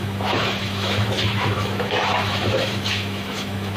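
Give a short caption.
Hands rubbing and pressing damp semolina against a wooden bowl: faint, irregular gritty rubbing strokes as water is worked into the grains for makrout dough. A steady low hum runs underneath.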